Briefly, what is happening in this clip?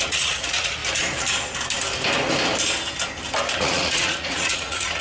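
Sheet-metal and wire-mesh rattling and clanking as tall stainless-steel patio heaters are handled and slid into a pickup bed, over a low steady hum.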